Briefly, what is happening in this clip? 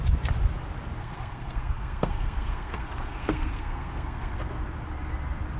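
Plastic retaining clips of a car's front door trim panel popping as the panel is pulled off the door: a few sharp, separate clicks over a low rumble of handling noise.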